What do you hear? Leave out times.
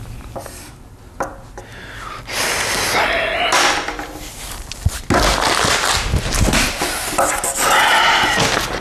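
Sheets of paper rustling and being shuffled and tossed, and a plastic food package crinkling, in short bursts with quieter gaps between, over a low steady hum.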